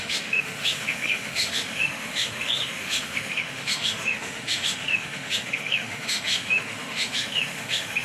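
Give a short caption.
Serkele songbird singing continuously (ngacor).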